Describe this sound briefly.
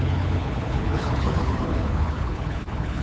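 Street traffic: a steady low rumble of vehicle engines running by.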